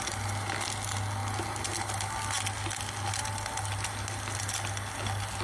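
Small battery-powered DC motor spinning the fan of a homemade plastic-bottle vacuum cleaner, running with a steady hum. Scraps of paper being sucked in tick and rattle irregularly against the fan and the bottle.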